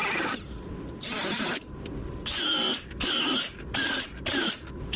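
Power wire wheel brushing rust off car body steel in a series of short bursts, its pitch shifting as the wheel is pressed on and lifted off the metal.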